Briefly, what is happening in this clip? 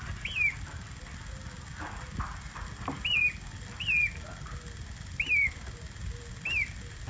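Peachick peeping.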